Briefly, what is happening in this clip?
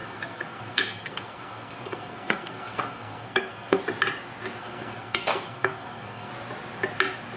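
Adjustable wrench and pliers clinking and clanking against a nut and bolt on a Wheel Horse garden tractor's steel bracket: irregular sharp metal clicks and taps, several louder clanks among them.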